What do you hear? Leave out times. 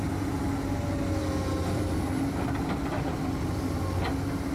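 Komatsu PC210 hydraulic excavator's diesel engine running steadily.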